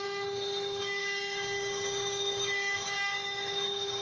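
Two-spindle CNC router's spindle running with a steady high-pitched whine as its bit carves a relief into a board, with a rougher, uneven cutting noise underneath.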